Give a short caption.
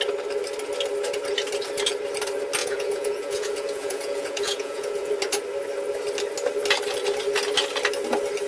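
Slotted metal spatula scraping and clicking irregularly against a steel wok as chicken and potato pieces are stirred in hot oil, over a frying hiss and a steady hum.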